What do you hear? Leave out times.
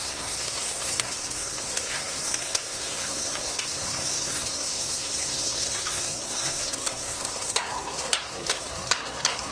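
Burger patties and eggs sizzling in oil on a flat-top steel griddle, a steady high hiss. Metal spatulas scrape and clink against the griddle plate again and again as the food is flipped and lifted.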